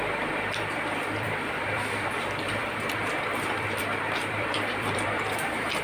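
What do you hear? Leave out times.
Eating sounds: fingers mixing and scooping wet rice on a metal plate, with soft squishing and scattered light clicks against the plate, over a steady low hum.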